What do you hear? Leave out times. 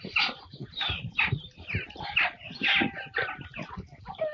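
Poultry clucking and calling in a quick, irregular run of short calls.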